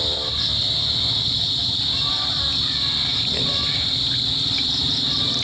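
Steady high-pitched chirring of insects, typical of crickets, holding one even tone throughout.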